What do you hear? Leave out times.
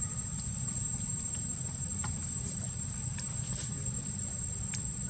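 Insects trilling: one steady, thin, high tone with a low hum beneath. Scattered faint ticks of dry leaves being handled.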